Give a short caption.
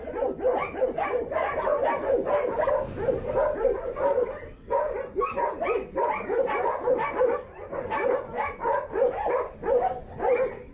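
Many dogs barking and yelping together without a break, a dense overlapping chorus of barks.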